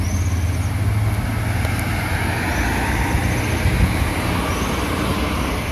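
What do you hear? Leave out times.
Outdoor ambience: a steady low rumble under an even hiss.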